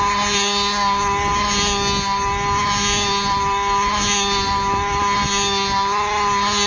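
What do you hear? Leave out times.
Small engine of a radio-controlled baja buggy revving up and down.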